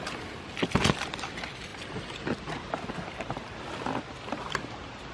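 Goats browsing in a pile of cut branches: twigs rustling and snapping in scattered clicks, with a sharper crack about a second in, over a steady hiss.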